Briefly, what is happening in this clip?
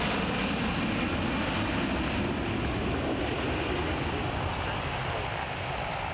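Boeing E-3 Sentry's four TF33 turbofan engines on a low flyby: a steady jet noise with a high whine that grows louder as the aircraft approaches.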